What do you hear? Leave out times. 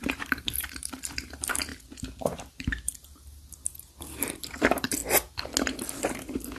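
Close-miked chewing of a mouthful of lasagna: a dense run of quick wet clicks and smacks from the mouth.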